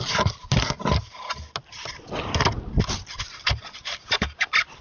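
Roosevelt elk rubbing against a trail camera: irregular scraping and knocking of its body against the camera housing.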